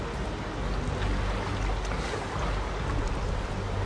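Fast river rapids rushing steadily, with a low rumble of wind on the microphone.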